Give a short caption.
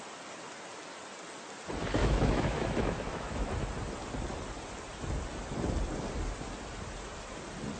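Steady rain falling.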